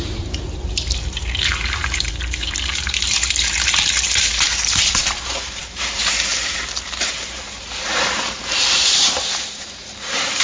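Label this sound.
paste squeezing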